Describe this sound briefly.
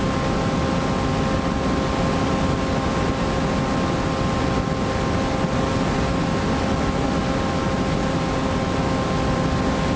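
Electric motor and propeller of a TBS Caipirinha flying wing, heard from the onboard camera: a steady whine over the rush of wind on the microphone.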